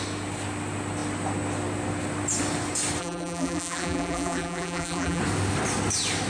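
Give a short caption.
Automated paint roller finishing line running: a steady machine hum and drone.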